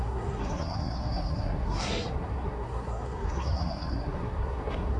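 A small songbird sings the same short high phrase twice, a few falling notes running into a fast trill, over a steady low rumble. A brief swish comes about two seconds in, as a baitcasting rod is swept through a cast.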